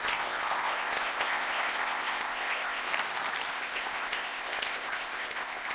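Large audience clapping in a warm round of applause in a big hall, a dense spread of hand claps that starts at once and thins out toward the end.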